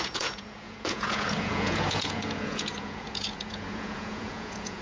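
Hammer striking the butt of a screwdriver to knock a glued neodymium magnet loose inside an old hard drive: three sharp metallic knocks in quick succession at the start. These are followed by scattered lighter clicks and clinks of tools being handled and set down.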